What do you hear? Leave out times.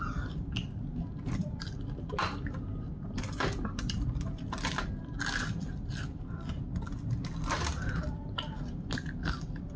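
Close-miked chewing of crispy breaded chicken tenders and curly fries: soft, irregular crunching and wet mouth clicks.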